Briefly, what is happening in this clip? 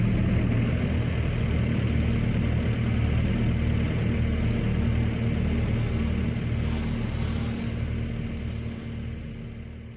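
Skid steer loader engine running steadily as the machine drives, with a constant low hum and an even low pulsing.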